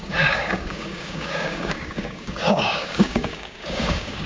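A mountain biker breathing hard while pedalling up a steep climb: a few heavy, uneven breaths over the rustle of tyres rolling on dry fallen leaves.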